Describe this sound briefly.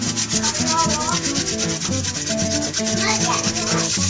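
Hand-drill friction fire: a queen palm seed pod stem spindle spun back and forth between the palms in a hearth board of the same stem, rasping wood on wood in a fast, even rhythm of strokes as it drills for an ember.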